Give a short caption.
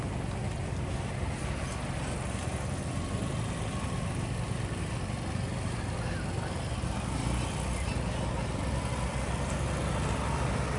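Engine of a moving vehicle running steadily, with a low rumble from the rough dirt road and wind.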